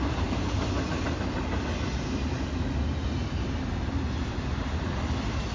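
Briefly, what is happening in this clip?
Train passing close by.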